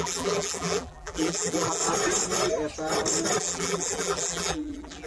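Small hand file rasping across a workpiece in quick short strokes, about seven a second, with brief pauses about a second in and near the end.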